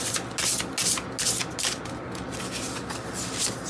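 A deck of oracle cards being shuffled and handled. Card edges flick and slide, making several short soft clicks, most of them in the first two seconds.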